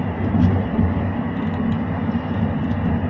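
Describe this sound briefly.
Steady running noise inside the cabin of a SkyWay Unibus rail vehicle in motion: a continuous low rumble with a faint steady tone above it.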